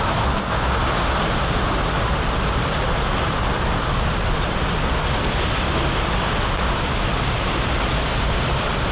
Strong wind blowing into young bamboo trees, a few birds, and some human sounds in rural Japan on New Year's Day, 2015.